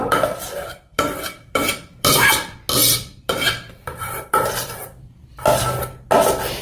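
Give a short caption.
Cake batter with mashed banana being mixed by hand in a bowl.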